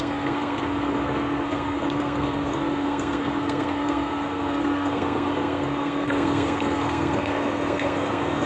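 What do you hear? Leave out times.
Onion pakoras deep-frying in hot oil in a pan: a steady sizzle with many small pops and crackles over a steady low hum.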